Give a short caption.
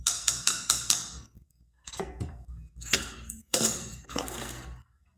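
A few short scraping and clattering sounds of a metal spoon at an aluminium pot holding a milky canjica mixture, over a steady low hum.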